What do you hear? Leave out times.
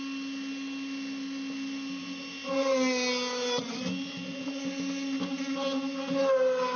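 Homemade press drill's 775 DC motor spinning the chuck and bit with a steady whine.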